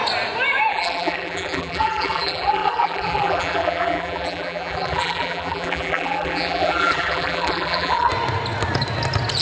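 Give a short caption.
Basketball being dribbled on a hardwood gym floor during live play, a run of short low thumps, under a steady mix of players' and spectators' voices in a large hall.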